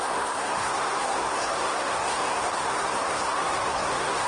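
Steady outdoor background noise, with a few faint, short high chirps of birds scattered through it.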